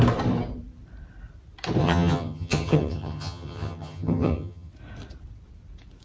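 Janome HD9 sewing machine stitching through webbing, stopping under a second in and running again for a short burst about two seconds in. After that come a few sharp clicks and soft handling knocks.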